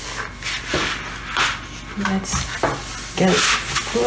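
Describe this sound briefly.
Hands rubbing and sliding over the plastic cover sheet of a curling diamond painting canvas to flatten it: soft rustling.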